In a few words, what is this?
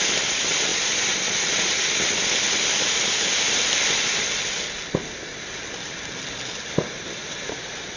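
firework fountain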